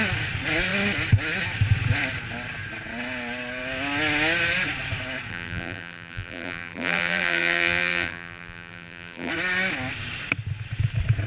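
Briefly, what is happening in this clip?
Dirt bike engine revving hard and dropping off over and over as it is ridden along a rough trail, the pitch rising as the throttle opens and falling between bursts.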